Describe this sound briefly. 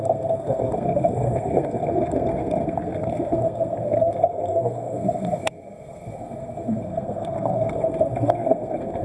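Underwater sound of scuba diving: a steady rushing and gurgling of regulator breathing and exhaled bubbles.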